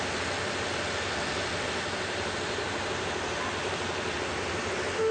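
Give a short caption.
Steady rolling noise of a passenger express's coaches as the train pulls slowly out of the station.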